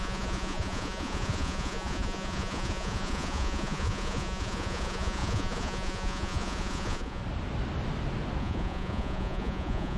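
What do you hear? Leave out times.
Loud, steady rush of whitewater from the Coulonge River falls pouring over a spillway into rapids.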